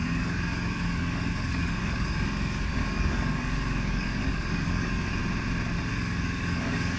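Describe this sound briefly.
Toyota HJ61 Land Cruiser's 12H-T straight-six turbodiesel running steadily under load while driving a muddy off-road track, with tyres churning through mud.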